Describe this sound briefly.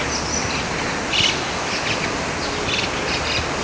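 Small birds chirping in short, scattered calls over faint outdoor background noise.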